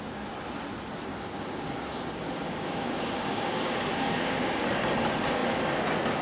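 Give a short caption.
Freight train hauled by a Korail 8500-class electric locomotive passing on the line: a steady rumble of wheels on rail with scattered clicks.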